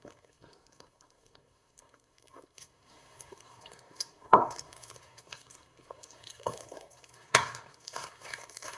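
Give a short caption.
Boiled eggs being cracked and peeled by hand, the shells crackling, with chewing.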